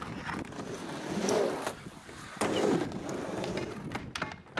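Skateboard wheels rolling across a skatepark ramp, the rolling noise swelling and fading in surges as the rider pumps the transitions, with several sharp clacks from the board and trucks.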